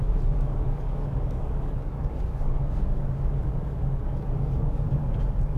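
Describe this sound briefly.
Mitsubishi L200's 2.5-litre four-cylinder turbodiesel pulling the pickup along at road speed, heard from inside the cab as a steady low drone mixed with tyre and road rumble.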